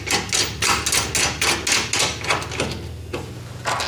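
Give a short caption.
Quick, irregular small clicks and taps of bolts, washers and nuts being handled and threaded by hand onto a CNC table's mounting bracket. The clicks come in runs.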